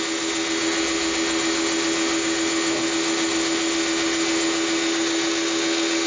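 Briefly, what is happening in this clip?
Electric pressure washer running steadily with a constant hum, its water jet hissing as it sprays the inside of a fibreglass boat hull.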